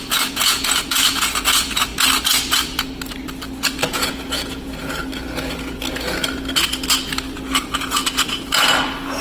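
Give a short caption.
3D-printed PLA spherical roller bearing being turned and rocked by hand: plastic rollers and races clicking and rattling irregularly.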